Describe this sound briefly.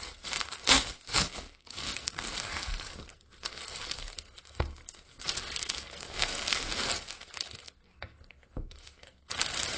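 Close-up crinkling of a plastic bag of sliced bread as it is handled.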